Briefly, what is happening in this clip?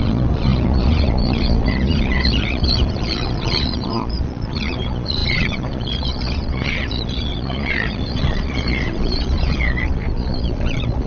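A flock of South American terns calling over and over with short, high cries, over the low steady hum of a boat's idling motor.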